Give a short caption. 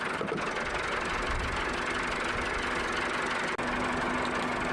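Massey Ferguson tractor's diesel engine running steadily, with a low hum that fades in and out.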